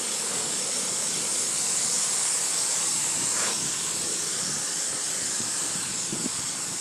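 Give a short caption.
Pressure washer spraying a steady jet of water onto the rusty sheet metal of a car's door jamb and sill, the splash changing as the jet moves over the surfaces.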